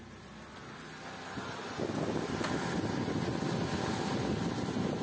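Chevy's electric radiator cooling fan running with the engine idling, a steady rush of air that gets louder about one and a half seconds in. The fan has been switched on at about 95 °C by a newly fitted fan temperature switch, its normal cut-in point.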